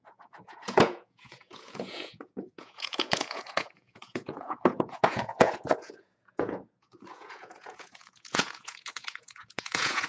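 A cardboard trading-card box being opened and a plastic-wrapped card pack pulled out and torn open: an uneven run of sharp cracks, crinkles and rustling.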